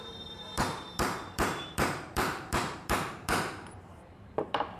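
Hammer blows on a steel seal driver, seating a new oil seal into the aluminium pinion housing of a Mahindra Scorpio power steering rack: about nine sharp metallic strikes, roughly two and a half a second, that stop a little before four seconds in, followed by a couple of light taps.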